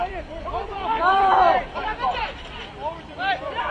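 Men's voices shouting short calls of "on!" during open play, with overlapping chatter.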